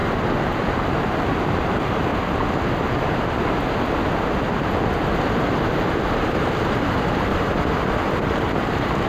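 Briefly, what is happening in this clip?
Heavy tropical rain pouring steadily, mixed with the rush of muddy floodwater running down the road.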